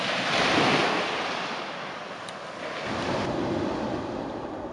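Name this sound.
ocean waves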